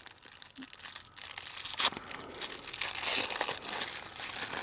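The paper wrapper of a pack of firecrackers being opened by hand, with a crinkling and tearing sound. It starts faint and gets louder about one and a half seconds in, with one sharp snap.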